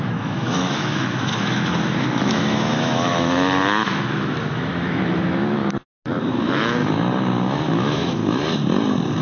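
Off-road racing motorcycle engines revving, the pitch climbing and dropping as the throttle opens and closes. The sound cuts out completely for a split second about two-thirds of the way through.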